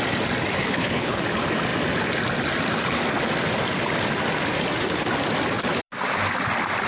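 Steady rushing noise, broken by a split-second dropout about five and a half seconds in, after which it is brighter and hissier.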